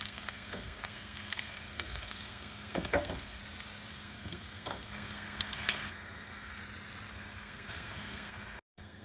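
Chopped garlic sizzling in melted butter in a skillet, stirred with a spatula that scrapes and clicks against the pan. The sound cuts out briefly twice near the end.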